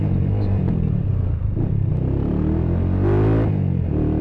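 Motorcycle engine running while riding, with a steady low drone; about three seconds in the revs climb, then fall back a moment later.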